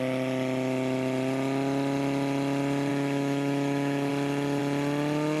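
Portable fire pump's engine running steadily at high revs under load, pumping water through the hose lines to the nozzles. A steady engine tone that rises slightly in pitch near the end.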